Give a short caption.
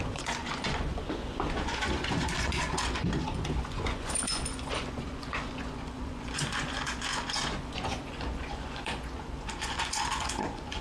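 Labrador/Boxer mix dog with its muzzle in a stainless steel bowl.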